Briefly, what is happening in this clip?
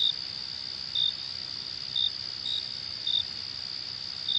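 Night chorus of crickets.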